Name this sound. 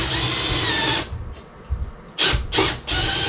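power tool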